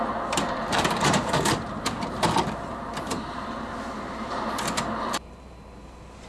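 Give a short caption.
VHS cassette pushed into a Hitachi F361 VCR and taken in by its loading mechanism: a run of plastic clicks and mechanical clunks, ending with a front-panel button press.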